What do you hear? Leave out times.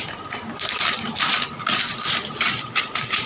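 Scissors cutting through clear plastic wrapping, the plastic crinkling as it is cut and handled, in a run of small, quick clicks and rustles.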